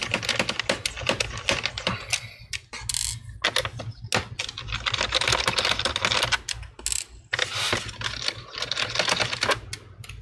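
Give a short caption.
Phillips screwdriver backing small screws out of a laptop's plastic bottom case: irregular quick clicks and scratchy turning noise, in several spells with short pauses between them.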